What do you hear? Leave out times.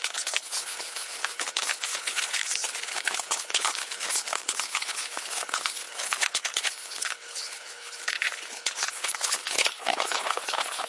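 Vinyl seat cover being handled and pulled taut over a foam golf-cart seat on a plywood board: dense crinkling and rustling with many small clicks, under a faint steady hum.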